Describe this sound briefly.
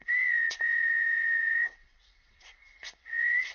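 A person whistling a tune in phrases of quick short notes and a few held ones, with short pauses between phrases.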